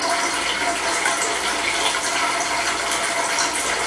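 Thin streams of water splashing steadily into two metal cans at the bottom of a homemade Kelvin water dropper, a continuous trickling and pattering.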